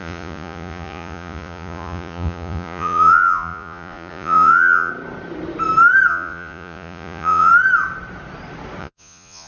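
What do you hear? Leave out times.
Asian koels calling.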